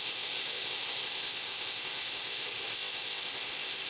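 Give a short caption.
Twin-nozzle propane brazing torch burning with a steady, loud hiss, its two flames meeting on a steel plate to heat it.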